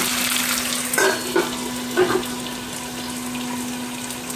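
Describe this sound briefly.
Sliced potatoes sizzling in hot oil in a frying pan.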